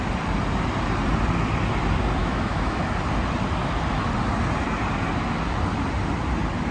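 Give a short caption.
Steady city-street traffic noise.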